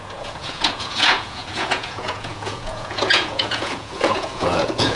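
Light clicks, knocks and rubbing of a white plastic RV roof vent fan housing being handled and offered up to the ceiling opening, with a sharper click about a second in.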